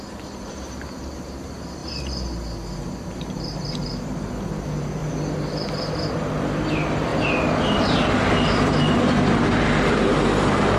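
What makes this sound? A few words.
insects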